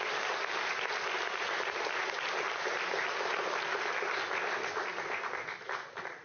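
Audience applauding, loud and steady, thinning out over the last second or two to a few last claps.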